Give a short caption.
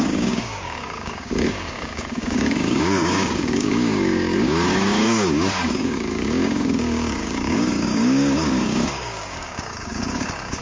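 Dirt bike engine, heard close from the rider's helmet, revving up and down as the throttle is worked over rough ground. The revs fall away briefly several times.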